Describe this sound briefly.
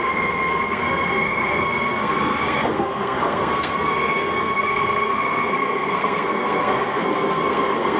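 Berlin U-Bahn GI/1E train running at speed through a tunnel, heard from the driver's cab: a steady rumble of wheels on rail under a high whine.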